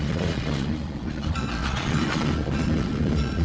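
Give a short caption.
Diesel locomotive pulling a train of tank cars past, its engine rumbling and the wheels clicking over the rail joints.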